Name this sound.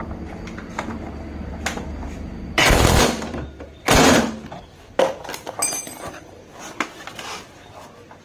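impact driver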